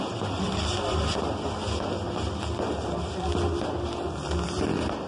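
Castillo fireworks tower burning: a steady hiss of sparks from its spinning wheels and fountains, broken by irregular sharp pops and bangs about every half second to second.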